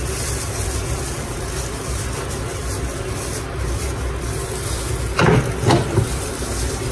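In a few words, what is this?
knock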